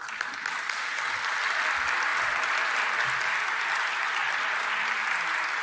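Audience applause: a few separate claps in the first second, quickly filling out into a roomful of people clapping steadily.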